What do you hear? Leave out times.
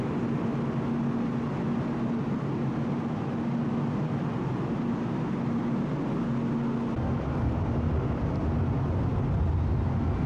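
Running noise of a JR Shikoku 8000 series electric express train heard from inside as it pulls into a station: a steady rumble with a faint hum.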